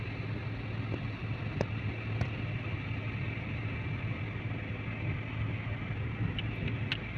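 Steady road and engine noise inside a moving car's cabin: a constant low hum under even road rumble, with a few light clicks.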